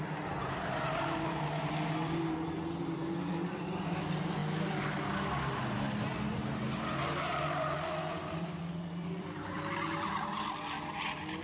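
A pack of Junior Production race cars lapping a short oval: several small engines run together in a steady drone, rising and falling as the cars pass, with tyre squeal swelling through the corners. It eases off slightly near the end.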